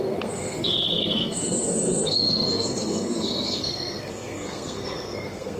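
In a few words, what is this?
birds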